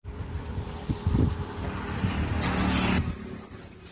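A motor running with a low rumble and a steady hum. A louder rushing noise joins it for about half a second near three seconds in, then the sound drops back.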